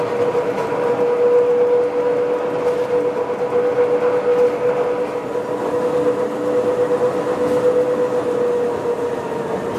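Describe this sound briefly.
Electric rack railcar of the Pilatus cog railway running on its toothed rack: a steady high whine from the drive, wavering slightly in pitch, over continuous running noise.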